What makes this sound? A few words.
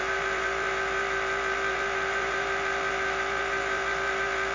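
Van de Graaff generator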